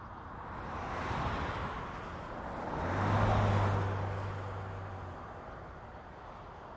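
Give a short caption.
Highway traffic with vehicles passing one after another. Each pass is a slow rise and fall of tyre and engine rush, about five in all.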